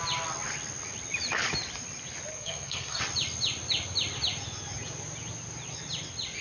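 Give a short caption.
Rural outdoor ambience: long runs of fast, evenly repeated high chirping, over a steady thin high whine.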